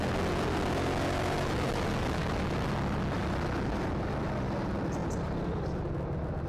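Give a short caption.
Rental go-kart's engine, heard from the driver's seat, running at racing speed with wind and track noise.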